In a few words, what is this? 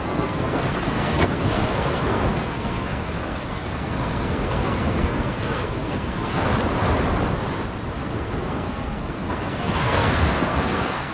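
ocean surf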